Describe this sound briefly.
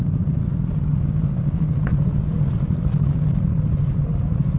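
Bajaj Pulsar NS160's single-cylinder engine running steadily at low revs.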